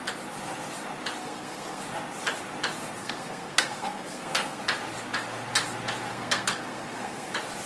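Chalk on a chalkboard as words are written: a string of irregular sharp taps and clicks, each stroke of the chalk striking the board.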